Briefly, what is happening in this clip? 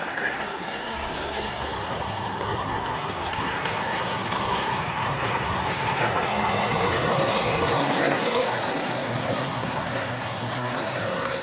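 Standard-gauge model Camelback steam locomotive running on metal track.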